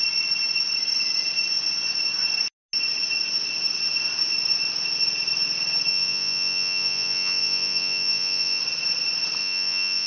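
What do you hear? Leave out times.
Insects buzzing in a steady, high-pitched chorus, holding several shrill tones at once.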